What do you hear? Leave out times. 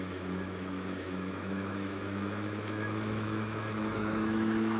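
Worx WG749 40V brushless self-propelled lawn mower running while cutting grass.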